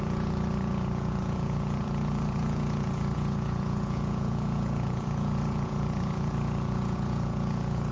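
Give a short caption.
Small motorboat's engine running steadily, heard close up from on board.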